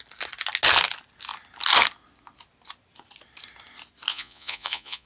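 Foil-lined wrapper of a Panini Prizm football card pack being torn open by hand: two loud rips about a half and one and a half seconds in, then softer crinkling of the wrapper.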